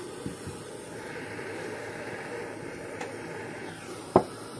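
Gas soldering torch flame hissing steadily, with a faint click about half a second in and one sharp knock a little after four seconds.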